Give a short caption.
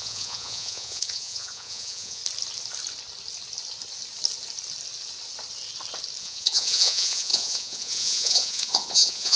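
Chopped onions, garlic and chilli powder sizzling in hot oil in a wok.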